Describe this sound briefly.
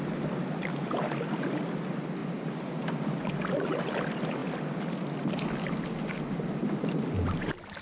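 Kayak paddle strokes splashing and dripping in shallow water.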